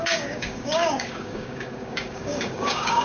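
Plastic toy blocks clicking and knocking together as they are handled and stacked: a handful of sharp separate clicks. A few brief voice sounds come in between.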